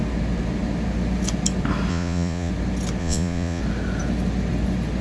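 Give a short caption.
Scattered small clicks and clinks of tangled metal costume jewelry and beads being handled and picked apart, over a steady low hum.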